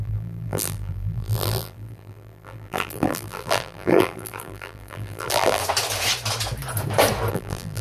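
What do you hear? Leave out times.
Two dogs, a Labradoodle and a Schnauzer mix, play-fighting, with several short, sharp barks and yips scattered through.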